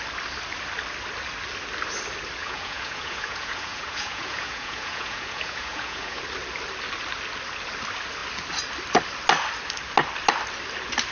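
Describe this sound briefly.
Cleaver chopping through black chicken on a wooden chopping block.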